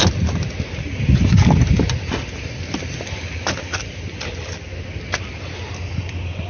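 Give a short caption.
Indistinct background voices over a steady low hum.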